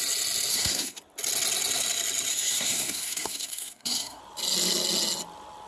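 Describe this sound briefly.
Wood lathe spinning a wooden cylinder while a hand-held chisel cuts into it.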